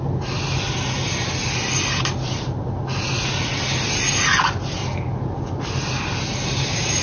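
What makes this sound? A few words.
marker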